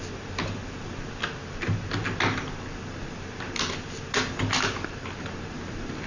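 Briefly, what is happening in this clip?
Typing on a computer keyboard.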